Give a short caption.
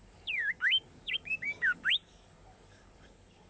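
A caged bimoli (brown-breasted bulbul) singing.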